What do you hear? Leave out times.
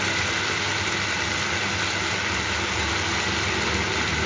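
Potatoes, prawns, onions and green chillies sizzling steadily in hot oil in a kadai.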